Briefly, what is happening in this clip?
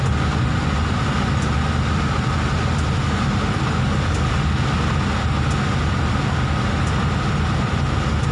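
Steady car-cabin noise while driving in heavy rain: a low engine hum, tyres on the wet road and rain hitting the windscreen.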